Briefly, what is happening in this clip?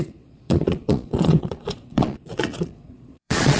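Hands working a cardboard box's black plastic carry-handle insert: a run of small clicks and knocks.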